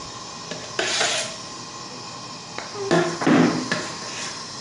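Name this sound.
kitchen utensils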